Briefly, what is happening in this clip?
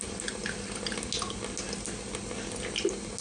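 Thin trickle of water from a kitchen faucet falling into a stainless steel sink.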